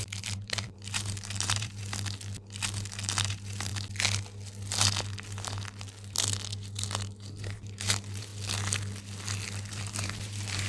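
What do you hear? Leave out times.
Hands squeezing and crushing handfuls of dry, brittle soap shavings and thin soap slices, giving a dense, irregular crunching and crackling. A steady low hum runs underneath.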